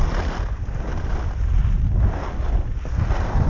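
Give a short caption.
Wind buffeting the microphone of a camera carried by a skier skiing downhill, a loud steady low rumble.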